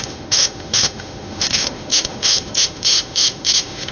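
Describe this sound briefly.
Hand ratchet clicking as it turns a spark plug socket on an extension, backing a spark plug out of the engine.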